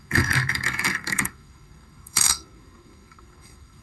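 Hard-shelled Skittles candies rattling and clicking in a plastic bowl as fingers pick through them, then a single sharp click about two and a half seconds in as one candy is set down on a plate.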